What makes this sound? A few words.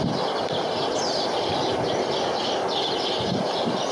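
ambient noise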